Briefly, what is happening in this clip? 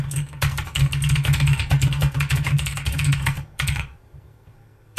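Typing on a computer keyboard.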